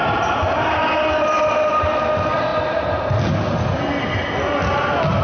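A futsal ball being dribbled and kicked on a wooden sports-hall court, with a few sharp knocks of ball and feet. Voices call and shout throughout.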